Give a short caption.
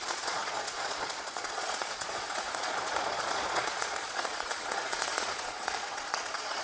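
Manual metal arc (stick) welding arc crackling steadily as a coated electrode is run along a steel plate, a dense run of small snaps.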